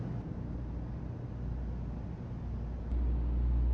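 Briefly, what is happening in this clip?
Steady low rumble and hum inside a Shinkansen passenger car.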